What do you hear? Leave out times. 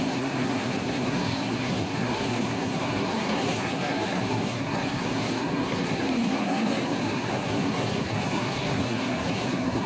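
Express train's passenger coaches rushing through a station at high speed.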